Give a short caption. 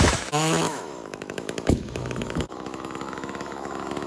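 Two-stroke chainsaw running under load and revving up and down as it cuts.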